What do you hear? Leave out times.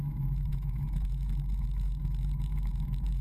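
Steady low rumble of a bicycle rolling on asphalt, picked up by an action camera mounted on the frame: road vibration through the mount and wind on the housing, with a few light knocks from bumps in the road.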